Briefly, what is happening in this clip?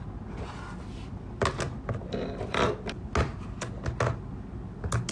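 Plastic highlighters and other stationery clicking and clacking against each other and against a small translucent plastic storage box as they are packed in, in irregular clusters of sharp taps.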